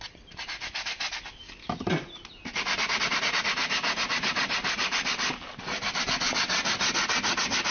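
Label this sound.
sanding block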